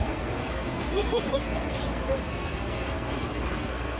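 Outdoor background noise: a steady low rumble, with faint snatches of distant voices about a second in.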